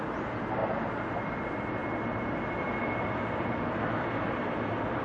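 Boeing 747-400's four jet engines on landing approach, a steady jet rumble with a thin high whine that grows stronger about two seconds in.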